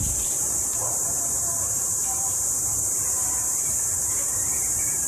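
Steady, high-pitched drone of insects in the undergrowth, with a brief low thump at the start and a short, louder sound near the end.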